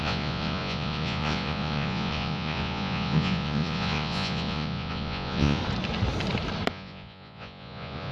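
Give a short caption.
Model train coaches rolling past, their metal wheels clicking and rattling over the rails and track joints in a dense crackle, over a steady low hum.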